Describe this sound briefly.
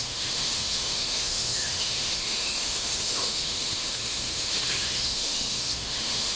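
Chicken curry boiling hard in a clay pot: a steady bubbling hiss, with a few faint knocks spread through it.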